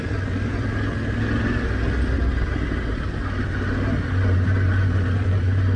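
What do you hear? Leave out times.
Motorcycle engine revving up and down.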